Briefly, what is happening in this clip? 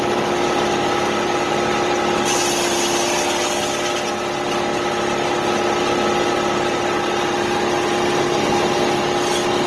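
Tractor engine running steadily at throttle with a circular sawmill blade spinning.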